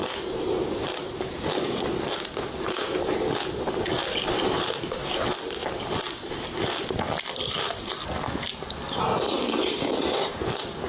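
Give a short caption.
Chewing and crunching passion fruit seeds: a dense, continuous stream of small crisp cracks and crackles, with a few heavier stretches.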